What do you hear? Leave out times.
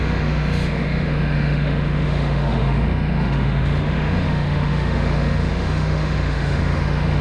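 Ventrac compact tractor running with its Tough Cut brush-cutter deck spinning as it mows overgrown brush, a steady engine-and-blade drone.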